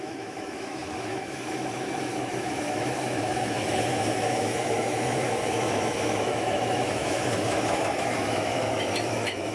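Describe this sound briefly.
Vintage tractor engine running steadily.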